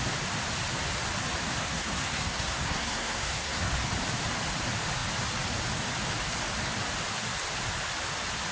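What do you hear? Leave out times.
Steady rain falling.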